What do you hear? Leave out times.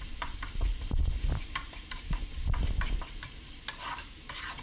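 A wooden spatula stirs and scrapes chopped garlic frying in oil in a frying pan, in quick irregular strokes with a few louder knocks against the pan.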